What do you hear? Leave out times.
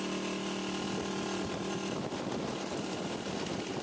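Tricycle's motorcycle engine running steadily at cruising speed, heard from inside its passenger sidecar.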